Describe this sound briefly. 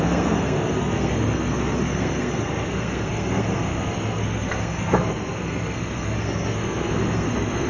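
Heavy diesel engines running as a reach stacker works a shipping container on a truck's chassis, the engine pitch rising and falling at times.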